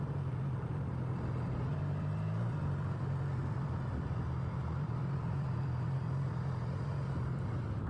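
BMW S1000 XR's inline-four engine running steadily while the bike is ridden, its revs dipping and picking up again at the start and shifting once about two and a half seconds in.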